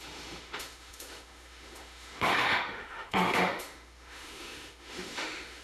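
A few sharp clattering knocks from objects being handled and bumped, the two loudest about two and a half and three and a half seconds in, with softer ones around them.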